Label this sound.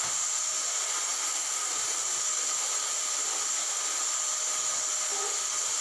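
vacuum cleaner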